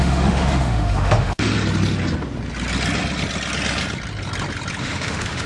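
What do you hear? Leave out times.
1977 GMC truck's gasoline engine running soon after a cold start, its revs rising and falling several times.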